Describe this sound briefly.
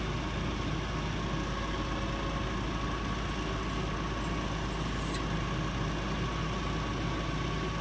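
Diesel engines of working boom-crane trucks running steadily, with a constant whine over the low rumble.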